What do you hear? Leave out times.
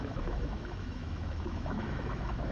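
Open-water ambience: small waves lapping and splashing, with a steady low rumble of wind on the microphone and a few sharper slaps of water.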